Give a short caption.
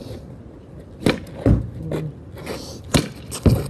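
A tennis ball struck with a racket and hitting a garage door.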